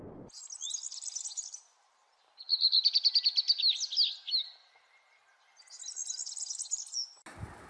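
Birdsong in three bouts: a high chirping phrase, then a rapid trill of quick notes, then another high chirping phrase.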